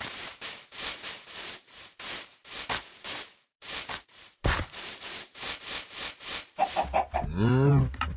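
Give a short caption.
Animal calls.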